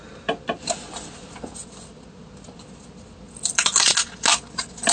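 Paper pull-tab lottery tickets being torn open: a few faint paper ticks, then quick crackling rips of the tabs about three and a half seconds in and again near the end.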